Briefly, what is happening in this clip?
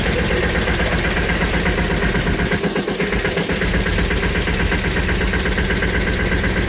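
Small river tour boat's engine running steadily at low speed.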